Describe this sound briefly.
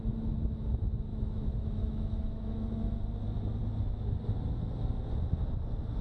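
Motorcycle engine under way, heard over heavy wind noise on the microphone; its pitch climbs slowly as the bike gathers speed.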